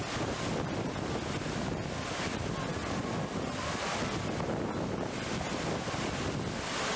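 Loud, steady rushing of water from a FlowRider surf simulator's pumped sheet wave, with wind buffeting the microphone.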